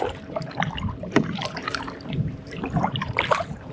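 Double-bladed kayak paddle dipping into lake water, with repeated splashes and drips as the blades enter and leave the water on each stroke.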